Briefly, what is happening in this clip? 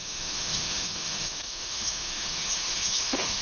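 Chicken spring rolls deep-frying in hot oil in a kadai: a steady sizzle with scattered small crackles.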